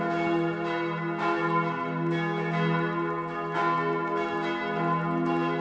Tychona Braha, Benátky nad Jizerou I, Benátky nad Jizerou, Czechia - nedělní zvony
Sunday noon bells on the bell tower of the Kostel Narození Panny Marie, from above and under
10 March, 12:00